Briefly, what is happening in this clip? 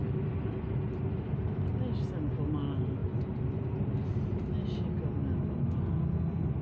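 Bus engine and road noise heard from inside the passenger cabin while driving: a steady low rumble with a constant engine hum.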